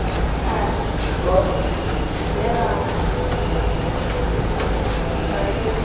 from/behind window, Mladinska, Maribor, Slovenia - night cricket, leftovers of rain, bats, distant voices
13 August 2014, ~23:00